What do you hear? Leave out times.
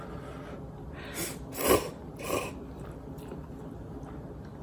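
Three short noisy slurps of hot instant ramen noodles in quick succession.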